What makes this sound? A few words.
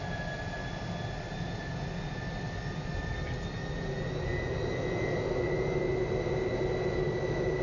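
jet engine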